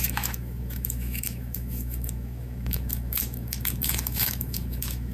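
A toothpick's small paper wrapper crinkling and tearing as the wooden toothpick is pulled out: a quick run of sharp little crackles and ticks that stops shortly before the end, over a faint steady low hum.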